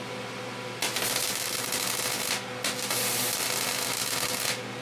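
Solid-state Tesla coil firing in two bursts, the first about half a second in and the second a little later, each a loud, rapid crackling of electrical discharge, over a steady electrical hum.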